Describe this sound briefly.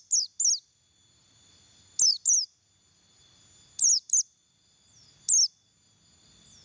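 Buxtoni white-eye chirping.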